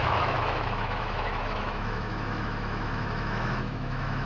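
Tank engine running steadily, a low rumble under a noisy haze, the sound changing character about two seconds in and again near the end.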